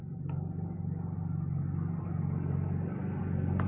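Steady low engine-like hum coming through a meeting participant's unmuted microphone, with a few mouse clicks near the start and near the end as the mute-all control is worked.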